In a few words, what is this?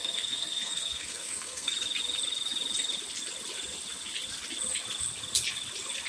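cricket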